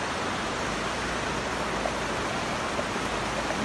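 Steady, even rushing noise with no distinct events, of the kind that running water, rain or wind on the microphone makes; faint voices start near the end.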